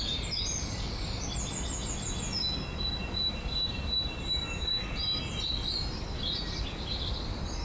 West Bridgford, Nottingham - Morning chorus
Nottingham, UK